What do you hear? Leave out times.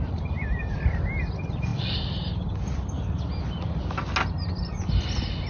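Small birds chirping and singing in short wavy phrases over a steady low rumble of wind on the microphone.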